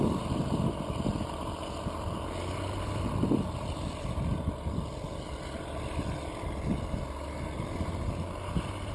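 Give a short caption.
Diesel engines of a Kirovets K-701 and a Rába 300 tractor running under load as the pair pull a disc harrow across the field.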